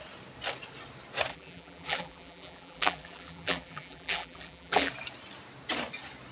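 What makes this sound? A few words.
hoe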